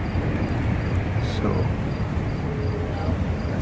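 Outdoor background noise: a steady low rumble with faint, evenly repeating high chirps about three times a second, and faint voices in the distance.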